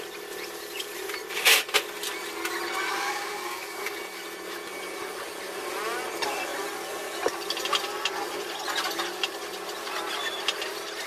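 Gravity-feed air spray gun hissing steadily as paint is sprayed onto a motorcycle fairing panel, with a short louder burst about one and a half seconds in.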